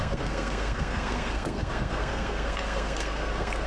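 Van engine idling close by, a steady low rumble, with a few sharp clicks; the loudest click comes about one and a half seconds in.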